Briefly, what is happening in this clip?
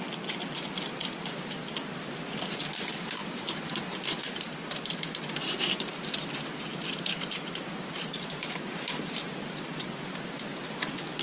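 Small hardware being fitted by hand: bolts and nuts turned and tightened with a small precision screwdriver, giving scattered light clicks, taps and scrapes of metal against plastic and cardboard.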